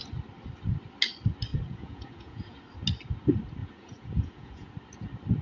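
Two people eating noodles fast from bowls: irregular soft low thumps with a few short sharp sounds, the clearest about a second in and again about three seconds in.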